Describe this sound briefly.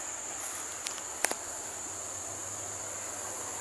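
Steady high-pitched drone of insects in the surrounding grass and trees.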